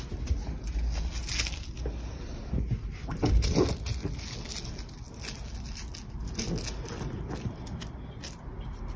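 Crinkly tinsel wand toy rustling and crackling in irregular bursts as a Turkish Angora cat bats at it, mixed with the rustle of the sheet under its paws. The crackle is loudest about three seconds in.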